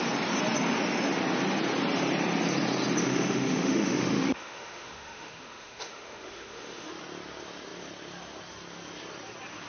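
Loud, steady rushing noise that cuts off abruptly about four and a half seconds in. Quieter outdoor background sound follows, with a single sharp click a second or so later.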